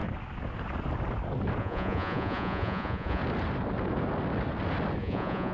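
Wind rushing over a GoPro Hero 7's microphone while a mountain bike is ridden, a steady rumbling noise that eases off right at the end.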